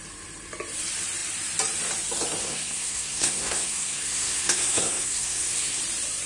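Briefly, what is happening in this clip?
Cauliflower and tomato sizzling in a steel kadhai over low gas, muffled under a steel lid.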